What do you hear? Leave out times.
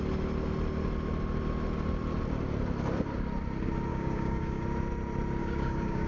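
A 270 cc go-kart engine running at speed, heard on board the kart.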